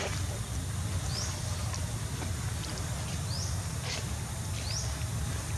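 Outdoor ambience: a steady low rumble, a short high rising chirp repeating about once a second, and a few faint light taps or rustles.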